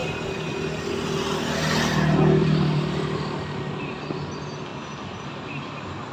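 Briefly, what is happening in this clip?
A motor vehicle passing by.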